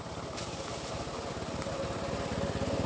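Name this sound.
vehicle engine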